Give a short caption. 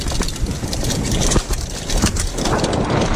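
Mountain bike ridden over a dirt trail: steady tyre rumble and wind noise on the microphone, broken by frequent short rattles and knocks from the bike over bumps.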